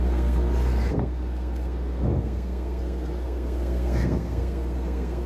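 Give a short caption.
A fishing trawler's engine running with a steady deep drone.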